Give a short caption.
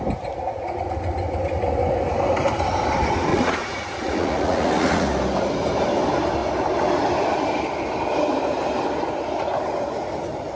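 Diesel locomotive and passenger train passing close by on the track.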